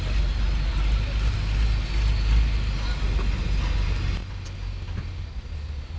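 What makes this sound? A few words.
rumble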